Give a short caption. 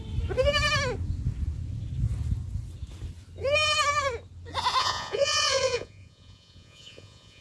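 Baby goat bleating over and over.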